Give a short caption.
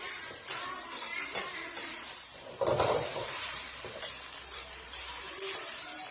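Genjer greens sizzling in a wok while a metal spatula stirs them, scraping and clinking against the pan.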